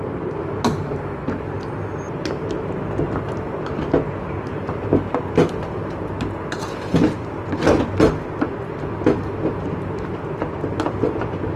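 Steel spoon mashing soft roasted eggplant in a plastic bowl, tapping and scraping against the bowl in irregular clicks and knocks, the loudest about seven and a half seconds in, over steady background noise.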